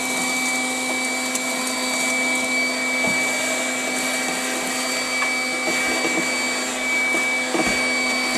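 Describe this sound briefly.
Makita DCL180 18-volt cordless stick vacuum running with a steady, nice and quiet whine as it sucks wood shavings and metal filings off a drill-press table, with scattered ticks of debris rattling up the nozzle.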